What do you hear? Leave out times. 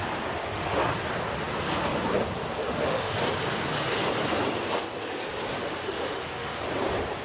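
Jet engines of a Boeing 737-800 (CFM56-7B turbofans) on final approach, passing close by.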